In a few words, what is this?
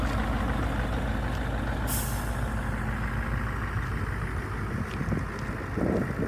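truck engine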